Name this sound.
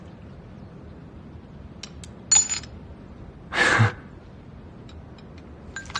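coin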